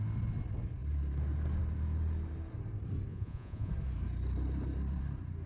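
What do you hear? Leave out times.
Small motorcycle engine running under way.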